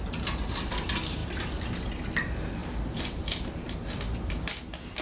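A drink being poured from a bottle into small cups, with irregular splashes and drips.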